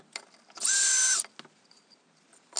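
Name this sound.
cordless drill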